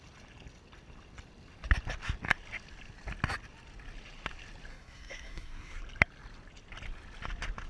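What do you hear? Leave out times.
Shallow seawater splashing and sloshing around wading feet.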